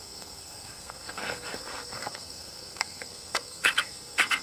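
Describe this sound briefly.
Steady high-pitched chorus of insects, with short clicking bursts scattered through, several in quick runs.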